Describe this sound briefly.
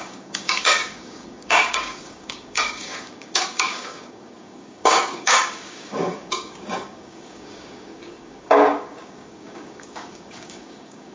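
A spoon scraping and knocking against a stainless steel saucepan as thick cooked apple filling is emptied out of it: a dozen or so irregular sharp clinks.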